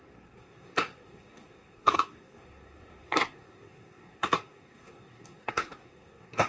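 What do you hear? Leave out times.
Metal food cans being set down one at a time on a granite countertop.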